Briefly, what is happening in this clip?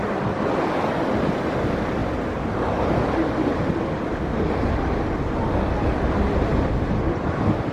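Steady wind buffeting the microphone over the rush of river water, heard on the deck of a ferry under way.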